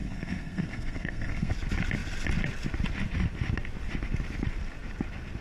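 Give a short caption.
Mountain bike riding a dirt singletrack: tyres rolling over dirt and rocks, with the bike rattling and clicking sharply over bumps.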